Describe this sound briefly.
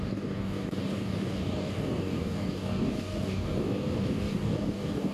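Motorboat engine running at a steady speed, with wind buffeting the microphone and water rushing past the hull.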